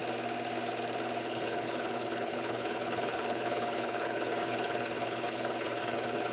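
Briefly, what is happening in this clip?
Film projector running with a steady mechanical whir and hum, unchanging throughout.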